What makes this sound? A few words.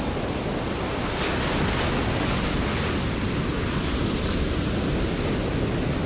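ocean waves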